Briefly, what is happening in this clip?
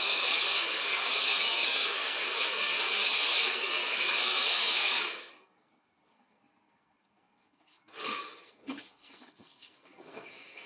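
Handheld hair dryer with a concentrator nozzle blowing steadily at full power.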